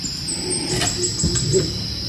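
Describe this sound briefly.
Insects droning steadily at a high pitch.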